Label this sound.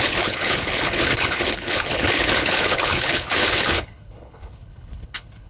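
plastic bag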